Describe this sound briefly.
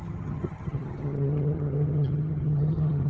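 Outdoor street ambience.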